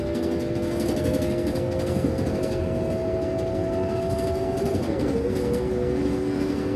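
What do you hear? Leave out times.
A vehicle's engine heard from inside the cabin while pulling away.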